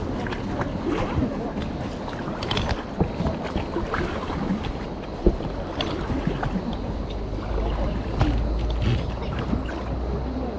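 Water around an inflatable river raft drifting on the current, with wind buffeting the microphone and scattered light knocks and taps. The wind rumble grows stronger a little past the middle and again near the end.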